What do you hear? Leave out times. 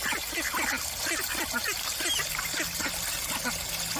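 Mallard ducks feeding on seed at the water's edge: rapid clicking and dabbling of bills on rock and in shallow water, with some quacks.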